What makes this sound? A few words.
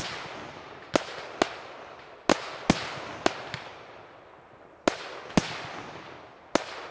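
fireworks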